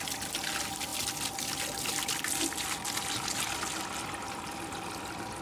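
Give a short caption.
Water running and trickling steadily at a red plastic poultry waterer.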